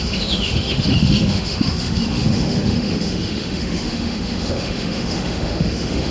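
Cicadas buzzing steadily in the summer heat, with a few quick bird chirps in the first second or so, over a low outdoor rumble.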